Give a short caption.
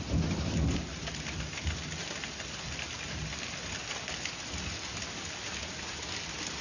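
Steady rain falling hard on a porch and garden during a storm.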